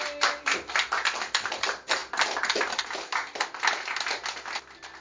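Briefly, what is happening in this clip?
A small group of people clapping their hands in a room.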